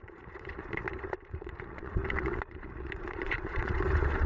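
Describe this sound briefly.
Underwater sound picked up by the camera.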